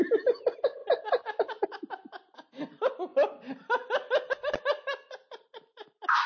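Two men laughing hard over a video call, in rapid repeated bursts of laughter, with a short breathy burst near the end.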